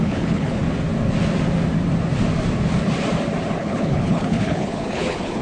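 Storm-force wind buffeting a pickup truck, heard from inside the cab: a steady rush with gusts swelling about every two seconds. The wind is one the crew take for a tornado.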